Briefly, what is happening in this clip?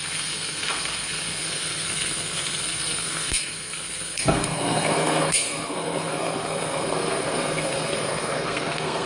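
Raw chicken pieces sizzling in hot oil over fried onions in a metal pot as they start to brown, stirred with a steel spoon.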